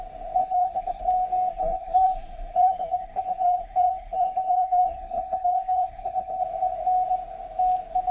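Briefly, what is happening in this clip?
Morse code (CW) signal on the 40-metre amateur band, received on a software-defined radio: a tone of about 700 Hz keyed on and off in dots and dashes over faint band noise.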